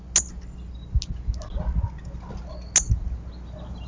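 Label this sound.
bird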